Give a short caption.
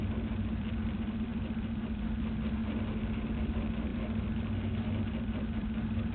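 Steady low hum.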